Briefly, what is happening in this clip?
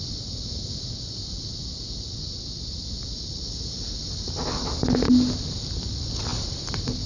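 Steady high-pitched insect chorus.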